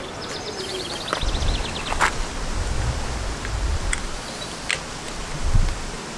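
Hands fitting a foam pod air filter onto a motorcycle intake: soft handling rumble and rustle with a few sharp clicks. A bird gives a quick high trill about half a second in.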